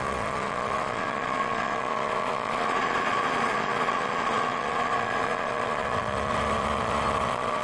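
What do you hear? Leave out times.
Paramotor engine running steadily in flight, its pitch easing down and up again a few times.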